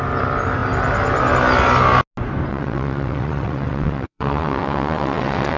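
Road traffic: cars driving past on the road beside the path, one growing louder to a peak about one and a half seconds in. The sound is broken twice by short silences.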